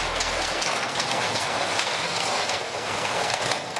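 An overhead garage door rolling open, a steady loud rattling and rumbling that cuts off abruptly near the end.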